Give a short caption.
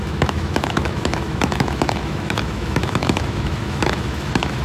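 Steady rain.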